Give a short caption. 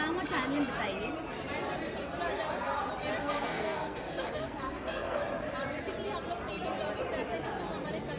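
Speech: a woman talking, with the chatter of other people's voices around her in a large hall.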